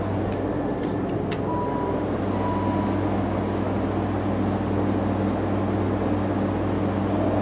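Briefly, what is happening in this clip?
Steady low mechanical hum around a hydraulic elevator.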